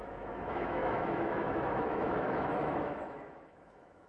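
A car driving past: a rush of engine and tyre noise that swells up, holds for about two seconds, then fades away near the end.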